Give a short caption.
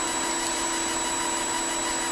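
Steady electrical-sounding hum with several fixed tones, and about ten scattered sharp clicks of a computer mouse in the first two-thirds, as on-screen sliders are adjusted.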